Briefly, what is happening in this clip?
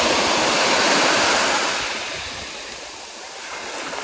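Small surf waves breaking and washing up a sandy beach.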